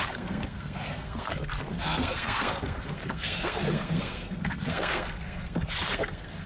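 Sea water slapping and splashing against the plastic hull of an Ocean Kayak Trident 13 fishing kayak in irregular surges, over a steady low rush of wind on the microphone.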